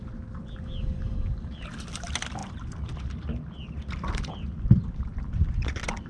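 A small crappie splashing back into the lake beside a jon boat, over low water sloshing, followed a couple of seconds later by a plastic bait bag crinkling.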